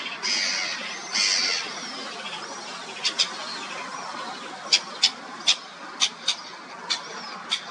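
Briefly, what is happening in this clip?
Waterbirds calling on a lake.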